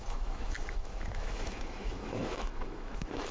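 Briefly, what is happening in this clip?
Mouth crunching and chewing frozen shaved ice: a rapid, continuous series of sharp crunches as spoonfuls of ice are bitten and chewed.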